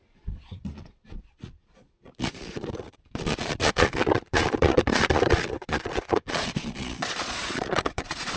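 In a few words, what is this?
snow shovel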